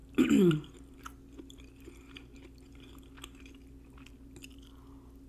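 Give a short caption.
Close-up chewing of shrimp and vegetable stir fry with rice, with many small wet mouth clicks over a faint steady hum.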